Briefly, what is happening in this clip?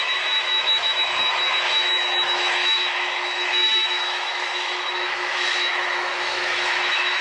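Jet airliner engines running with a steady, multi-pitched whine over a rushing noise.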